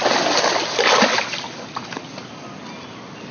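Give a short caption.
Spawning carp splashing in shallow floodwater.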